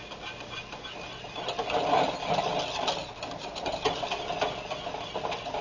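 A spoon stirring gravy quickly in a stainless steel saucepan, a fast rhythmic scraping and clicking against the pan.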